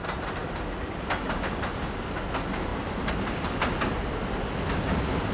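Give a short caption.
A New York City Subway L train approaching on elevated track and running past at close range. Its wheels clatter over the rail joints in a clickety-clack that grows steadily louder.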